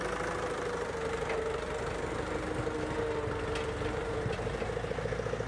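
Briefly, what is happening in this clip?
Old farm tractor engines running.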